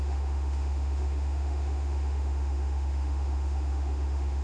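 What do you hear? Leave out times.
Dodge Challenger 6.4-litre HEMI V8 idling steadily. The engine has a misfire on cylinder 3, which the scan tool is counting.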